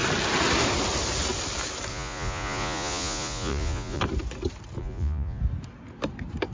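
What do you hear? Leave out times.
Loose roof gravel sliding out of a tipped plastic wagon tub and pouring into a pickup truck bed: a steady rushing hiss of stones.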